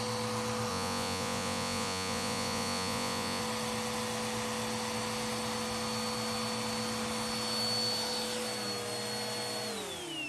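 Bissell upright vacuum cleaner running steadily at full power, then switched off near the end, its motor whine falling in pitch as it winds down.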